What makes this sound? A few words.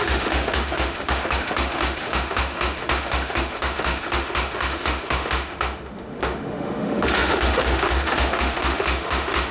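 power hammer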